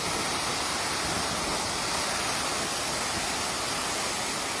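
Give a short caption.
Floodwater rushing and churning through an open earth channel: a steady, unbroken sound of turbulent water.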